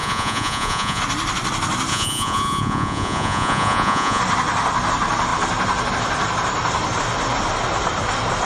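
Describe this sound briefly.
Steam locomotive hauling a train of coaches past: a steady rushing hiss of steam and running noise.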